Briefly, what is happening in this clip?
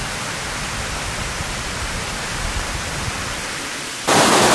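Mountain creek rushing over rocks.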